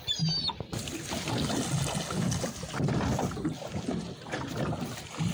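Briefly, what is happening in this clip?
Water splashing and knocking against a small boat's hull.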